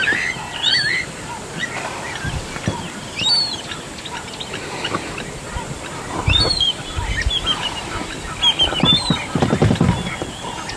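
Birds calling: scattered short chirping notes, with a quick series of clicks or knocks near the end.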